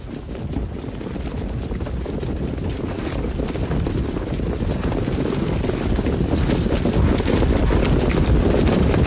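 Hoofbeats of a field of trotters pulling sulkies, mixed with the low rumble of the starting-gate pickup truck, growing steadily louder as the field approaches behind the mobile gate.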